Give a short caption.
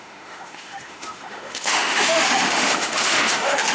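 Crackling and snapping of dry brush, branches and debris, coming in loud spells between quieter ones, with voices faintly behind.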